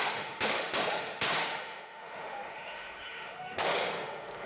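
Six gunshots fired in quick succession at a running swamp rabbit: four close together in the first second and a half, then two more a couple of seconds later. Each shot echoes briefly through the woods.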